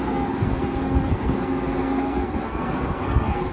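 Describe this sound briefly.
Diesel engine and hydraulics of an 8-ton Terex wheel excavator running steadily under working load while its rotate bucket spreads gravel. The engine note firms up and eases off several times as the hydraulics take and release load.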